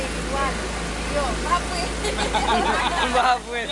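Several people talking over one another and laughing, over a steady low rumble that stops about three and a half seconds in.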